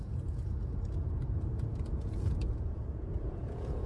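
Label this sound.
car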